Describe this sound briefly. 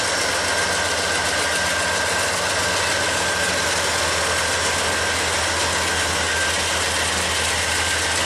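Norfolk Southern AC44C6M diesel-electric locomotives passing close by.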